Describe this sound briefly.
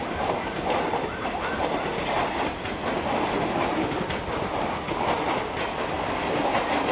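Indian Railways passenger coaches passing close by at speed: a loud, steady rush of running noise with a rapid clatter of wheels over the rail joints.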